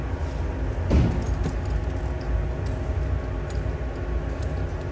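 Folding pram frame being opened and set up: one loud clank about a second in, then a few light clicks, over a steady low rumble.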